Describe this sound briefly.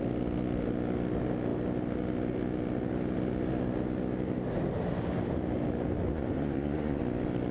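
Enduro motorcycle engine running steadily at cruising speed, heard from on board over a low rumble.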